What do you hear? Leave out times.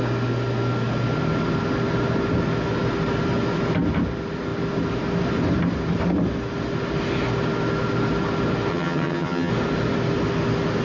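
Pet grooming dryer blowing air through its hose.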